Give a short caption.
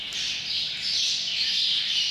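Small birds chirping continuously.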